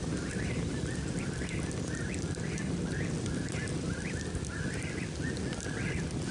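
Open wood campfire burning with scattered crackles and a couple of sharp pops, about half a second and about three and a half seconds in, over a steady low rushing. A rhythmic chirping runs in the background, about two chirps a second.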